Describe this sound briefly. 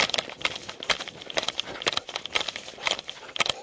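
Handling noise from an action camera strapped to a running dog: rapid, irregular knocking, rattling and scraping as the camera jolts against the dog's body.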